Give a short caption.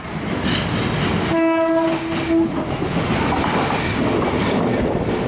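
Diesel railcar sounding its horn in four blasts.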